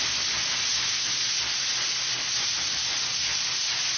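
Hand sanding block rubbed in quick, regular back-and-forth strokes over a bare metal fender panel, a steady loud rasping hiss. The block is run over a guide coat to show the highs and lows left after shrinking the dent.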